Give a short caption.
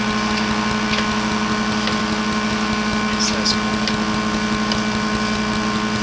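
Steady electrical hum from a sewer inspection camera rig while its push cable is fed up the drain line.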